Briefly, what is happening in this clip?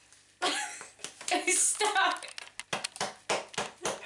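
Clatter and knocks of bowls and kitchenware being handled on a kitchen counter, in short scattered bursts, among a woman's talk.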